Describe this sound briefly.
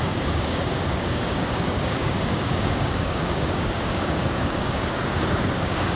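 Swollen, muddy river in flood from winter-rain runoff, pouring over a small dam and rushing through its channel: a steady, loud rush of turbulent water.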